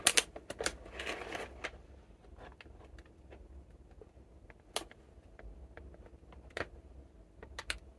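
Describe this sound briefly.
Plastic wrapper of a cookie multi-pack crinkling and crackling as it is handled and turned.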